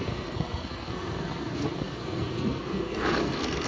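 Steady rumble of roadside traffic and street bustle. About three seconds in there is a short clatter, as a steel strainer bowl is set on top of the blender jug.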